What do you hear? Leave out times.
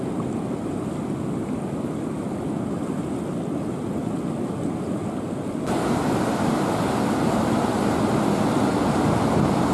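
Ocean surf washing in over a rocky shore, with wind on the microphone.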